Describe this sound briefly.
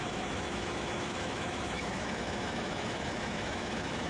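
CNC router spindle cutting cell cast acrylic sheet, with its dust extraction running: a loud, steady mechanical noise.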